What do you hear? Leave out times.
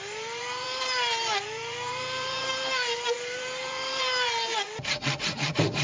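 Saw cutting through wood.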